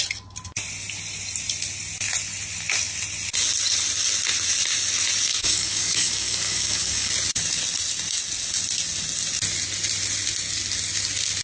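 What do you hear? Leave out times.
Food sizzling on a hot grill grate, with frequent small crackles and pops.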